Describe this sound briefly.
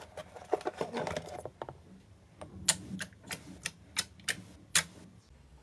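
Fingers poking and pressing into glossy dark green slime, making irregular sharp pops and clicks with soft squelches.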